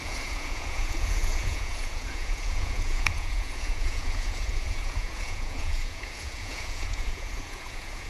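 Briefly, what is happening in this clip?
Rushing, splashing whitewater of a river rapid heard from an inflatable kayak running through it, with a steady low rumble underneath.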